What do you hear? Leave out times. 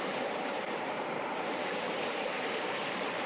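Shallow mountain stream flowing over stones: a steady, even rush of water.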